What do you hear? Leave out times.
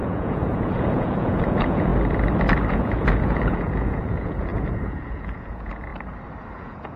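Bicycle riding with a handlebar-mounted camera: a steady rumble of tyres and wind on the microphone.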